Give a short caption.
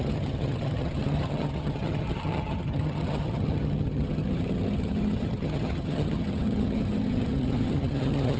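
BMW E36 M3 at track speed, heard through heavy wind rush on an outside-mounted camera. Under the wind, the straight-six engine note climbs in pitch as the car accelerates.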